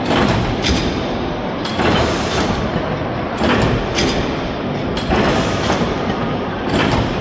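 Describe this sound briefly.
1903 Burnley Iron Works cross-compound Corliss-valve mill engine running slowly.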